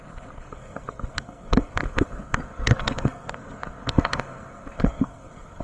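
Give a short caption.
Mountain bike rolling over rough grassy singletrack. Irregular sharp knocks and rattles come from the bike as it goes over bumps, with tyre noise on the trail between them.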